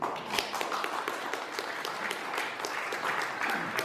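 Audience applauding, many hands clapping at once, starting about a quarter of a second in and dying away near the end.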